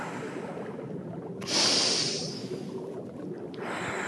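A woman taking slow, deep breaths, each one an airy rush of air. The loudest comes about two seconds in, and a softer one near the end.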